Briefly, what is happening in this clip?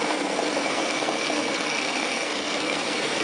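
Reciprocating saw (Sawzall) running steadily as its blade cuts through an air-conditioner radiator's aluminium fins and copper tubing.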